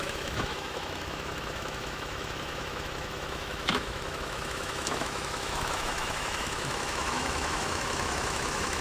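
2018 Toyota Sienna's 3.5-litre V6 idling steadily, running again now that a loose engine ground has been tightened. A sharp click about three and a half seconds in.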